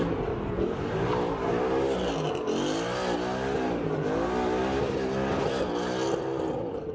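A car engine revved hard, its pitch swinging up and down again and again, as the car spins its tyres in a burnout. A steady hiss of tyre noise runs beneath it.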